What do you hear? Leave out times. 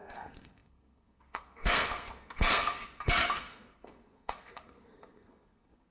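Cordless drill boring holes through the hard metal bumper reinforcement bar: a few short trigger bursts with the motor speeding up and slowing.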